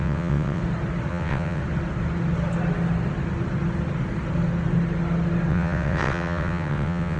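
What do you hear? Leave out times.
A steady low mechanical hum holding one pitch throughout, with scattered light clicks and knocks.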